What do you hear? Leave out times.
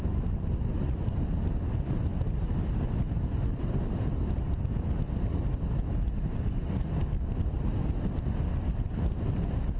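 Steady, loud wind noise from airflow rushing over the microphone of a wing-mounted camera on a hang glider in flight, heaviest in the low end.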